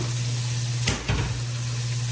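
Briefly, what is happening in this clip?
A steady low hum with a hiss.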